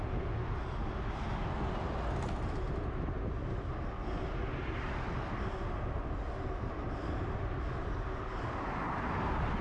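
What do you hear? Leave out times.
Steady wind rush over the microphone and bicycle tyre hum on asphalt during a fast road ride.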